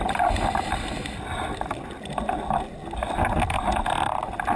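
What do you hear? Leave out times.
Muffled underwater crackling and bubbling, with knocks on the camera housing as the snare is handled.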